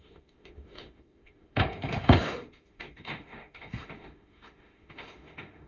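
Hair being handled and run through a flat iron: soft rustles and small clicks, with a louder rustling noise about one and a half seconds in.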